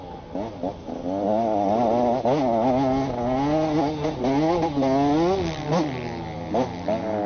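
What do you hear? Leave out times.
2011 KTM 150 XC two-stroke single-cylinder dirt bike engine being ridden, revving up and down over and over as the throttle is worked. Scattered sharp knocks and rattles from the bike run through it.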